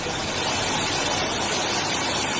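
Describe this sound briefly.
Floodwater rushing over a submerged causeway: a steady, loud rush of water.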